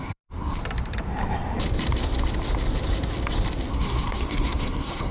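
Socket ratchet wrench clicking as it turns a handlebar bolt: a quick run of clicks about a second in, then repeated ratcheting clicks to the end.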